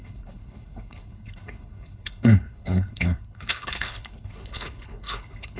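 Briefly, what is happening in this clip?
A person chewing a crispy fried crab rangoon.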